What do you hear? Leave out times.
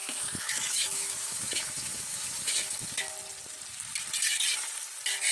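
Onions and tomatoes sizzling in hot oil in a large aluminium cooking pot, with a long metal ladle scraping and knocking against the pot at irregular moments as it is stirred.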